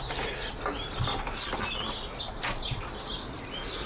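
Small birds chirping on and off in the background, with a few sharp clicks and taps of circuit boards being handled; the loudest tap comes about two and a half seconds in.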